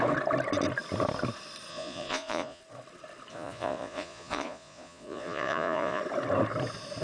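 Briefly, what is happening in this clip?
Scuba diver breathing through a regulator underwater: long bursts of bubbling exhaust on the exhale and a hissing draw on the inhale.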